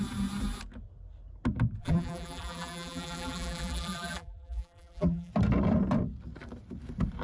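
Cordless drill-driver whining in two runs as it backs out two screws: a short run of about a second, then a longer one of about two seconds, with a few clicks between. After that come a few knocks and rattles of handling.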